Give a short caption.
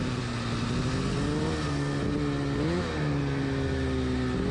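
Snowmobile's two-stroke engine running under way, its pitch wavering as the throttle is worked.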